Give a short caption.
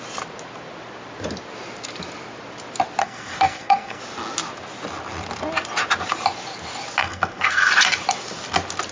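Plastic housing of a Lenovo IdeaPad Flex 14IWL laptop being pried apart by hand, its snap-fit clips clicking and snapping loose.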